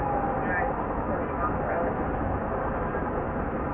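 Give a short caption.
Police cruiser driving at highway speed in pursuit, heard from inside the car: a steady rush of engine, wind and tyre noise, with faint tones that slowly slide in pitch.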